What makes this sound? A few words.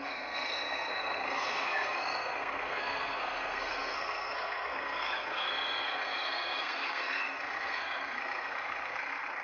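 model train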